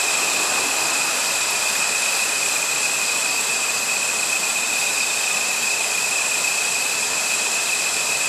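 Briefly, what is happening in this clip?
Steady high-pitched chorus of singing insects, such as crickets, with two continuous tones.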